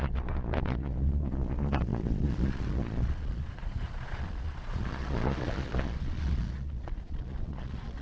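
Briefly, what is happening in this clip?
Wind buffeting the microphone of a skier's camera as he skis downhill, a steady low rumble, with the hiss of skis scraping over groomed snow swelling and fading with each turn.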